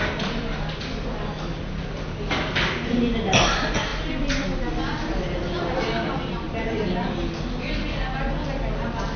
Soundscapes > Indoors
250826 093010 PH Waiting in a Filipino bank Binaural
Waiting in a Filipino bank (binaural, please use headset for 3D effects). Atmosphere while waiting in a bank of Calapan city (Oriental Mindoro, Philippines), with the counters slightly on the left. Recorded in August 2025 with a Zoom H5studio and Immersive Soundscapes EarSight Binaural microphones. Fade in/out and high pass filter at 60Hz -6dB/oct applied in Audacity. (If you want to use this sound as a mono audio file, you may have to delete one channel to avoid phase issues).
soundscape, people, Calapan-city, binaural, bank, women, office, general-noise, indoor, atmosphere, talking, chatting, men, conversation, ambience, work, Philippines, field-recording